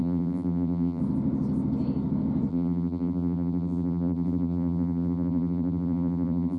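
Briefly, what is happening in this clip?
Class 158 diesel multiple unit running at speed, heard inside the passenger saloon: a steady drone from the underfloor diesel engine over the rumble of the wheels on the track.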